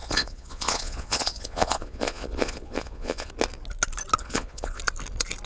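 Close-up crunching of dry baked clay pieces being bitten and chewed, a rapid run of sharp, crisp cracks.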